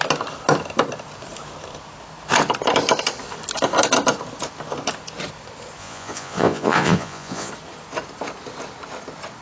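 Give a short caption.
Socket ratchet clicking in short runs as 10 mm bolts are backed out of a car's firewall bracket, among small metallic clinks of the tool and bolts.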